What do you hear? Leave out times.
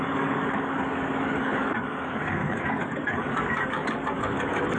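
Doosan crawler excavator's diesel engine running steadily under hydraulic load, with frequent crunching and scraping as the bucket rakes dry soil and stones along the trench floor.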